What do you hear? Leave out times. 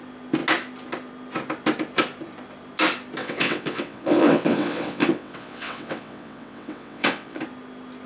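Plastic snap clips of a Dell XPS L501X laptop's palmrest cover popping loose as it is pried from the base with a small knife blade: scattered sharp clicks and snaps, with a few stretches of plastic scraping and rattling as the cover is worked free and lifted off.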